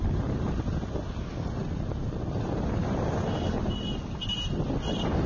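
Steady low rush of wind on the microphone and road noise from a vehicle travelling along a road. About three and a half to five seconds in there are a few short, high beeps.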